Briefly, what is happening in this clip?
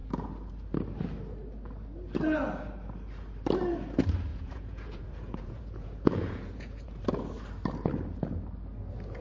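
Tennis rally on a clay court.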